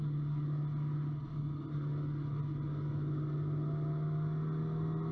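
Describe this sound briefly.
Track car's engine at full throttle, pitch climbing slowly as it pulls through the revs.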